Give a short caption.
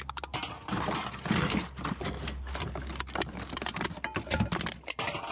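Aluminum cans, glass and plastic bottles clinking and rattling against each other as they are rummaged through by hand in a plastic recycling bin, in a dense, irregular clatter. A steady low rumble runs underneath.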